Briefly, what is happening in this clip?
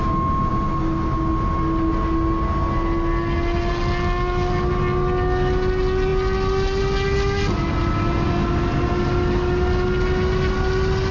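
BMW M3 V8 heard from inside the cabin under hard acceleration, its pitch climbing slowly through long gears and dropping sharply at upshifts about a third and about half the way through.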